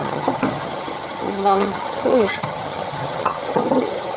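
Minced beef sizzling in a frying pan, with a utensil stirring it and clicking against the pan now and then.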